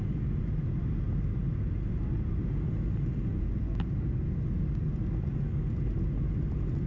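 Steady low rumble inside a jet airliner's cabin on final approach, the engine and airflow noise heard at a window seat, with a faint click about four seconds in.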